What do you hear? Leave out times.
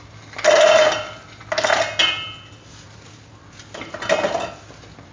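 Ingredients and plates clattering against a stainless-steel mixer-grinder jar as onions, cashews and spices are tipped in. There are five separate clattering knocks with a short metallic ring.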